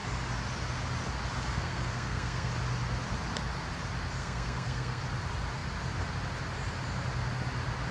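Steady low rumble of distant road traffic, with a faint click about three seconds in.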